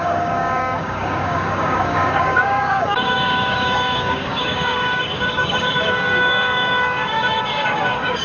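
A street crowd shouting and chanting; about two and a half seconds in, several car horns start sounding together and hold on as a steady mixed chord over the crowd noise.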